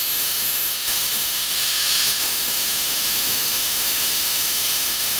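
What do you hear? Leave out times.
Band saw ripping a thick wooden beam, the blade cutting with a steady high hiss.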